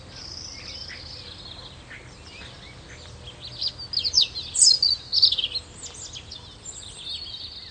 amb - outdoor nature birds
ambiance, ambience, birds, field-recording, galiza, nature